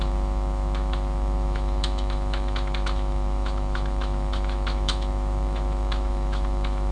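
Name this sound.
computer keyboard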